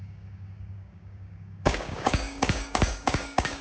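Taurus 608 .357 Magnum revolver with a 6-inch ported barrel fired rapidly in double action: a quick string of loud shots, about three a second, starting about one and a half seconds in.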